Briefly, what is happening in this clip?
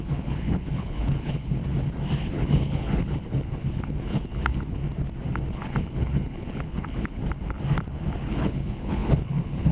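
Commuter train running, heard from on board.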